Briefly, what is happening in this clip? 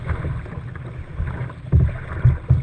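Whitewater rapids rushing around a kayak, with repeated splashes and low thumps as waves slap against the hull and wash over the deck-mounted camera.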